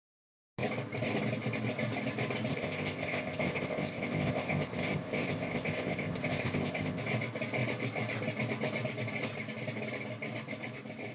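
A loud car engine running, starting abruptly about a second in and fading out near the end.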